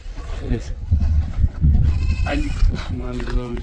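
Sheep bleating, a few drawn-out calls in the second half, over a low rumbling noise.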